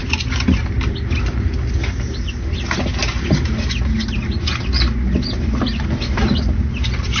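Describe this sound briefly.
Young quail in a wire cage giving short calls and peeps, with scattered quick taps and clicks as they peck at metal feed tins and move about. A steady low hum runs underneath.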